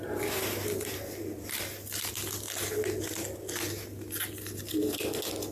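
Crumpled paper wrapper crinkling and crackling in quick, irregular spurts as a kitten bites and bats at it, over a faint steady low hum.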